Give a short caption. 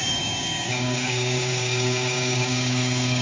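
ACMER Ascarva 4S desktop CNC router engraving hardwood with a 30-degree V-bit: the 70 W spindle runs with a steady high whine and hiss.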